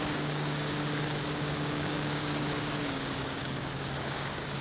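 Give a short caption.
Model airplane's propeller and motor heard from a camera on board, with a loud rush of wind over the microphone. The low hum steps up and down in pitch.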